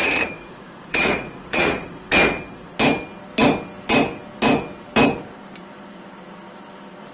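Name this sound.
hammer on anvil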